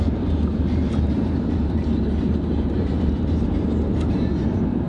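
Inside a moving car: steady low engine and road rumble.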